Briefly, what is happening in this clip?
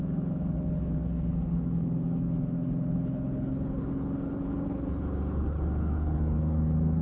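Porsche 911 Carrera 3.2's air-cooled flat-six heard from inside the cabin on a gentle drive, its note rising and falling repeatedly as the car pulls and eases off.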